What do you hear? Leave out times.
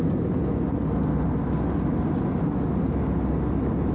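Steady cabin noise of a jet airliner in cruise: a deep rumble from the engines and the airflow, heard from inside the cabin, with a slow, regular throb low down.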